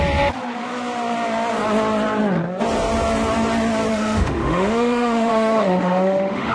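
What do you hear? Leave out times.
Rally car engine held at high revs while drifting, over the hiss of spinning tyres.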